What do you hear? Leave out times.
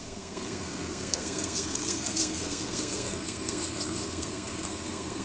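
Metal utensils stirring batter in ceramic bowls.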